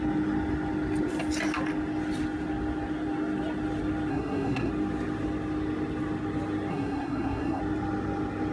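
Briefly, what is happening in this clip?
Steady hum of a Juki industrial sewing machine's motor running idle, with a few light clicks as the fabric is handled and set under the presser foot.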